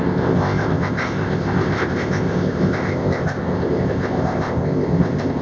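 Freight train wagons passing at close range: a steady loud rumble of steel wheels rolling on the rails, with sharp clacks as the wheels cross rail joints, the clacks thinning out in the last couple of seconds.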